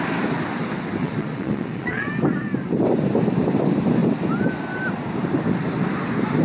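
Surf breaking and washing up the beach, with wind buffeting the microphone. Two short high-pitched cries come through, about two seconds in and again near the five-second mark.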